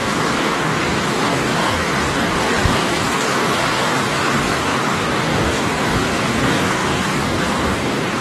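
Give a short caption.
Steady rain falling, an even, unbroken hiss of drops.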